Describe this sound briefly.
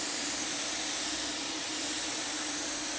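Paint spray gun hissing as it sprays in three passes.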